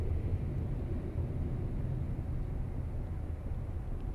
南田二號橋, Nantian, Daren Township - Stone area
On the coast, Stone area, Place the contact microphone in the stone crevice
Zoom H6+ contact mic
Taitung County, Taiwan, 23 April 2018